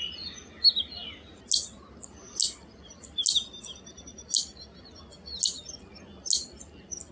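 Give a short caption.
Zitting cisticola (Cisticola juncidis) calling.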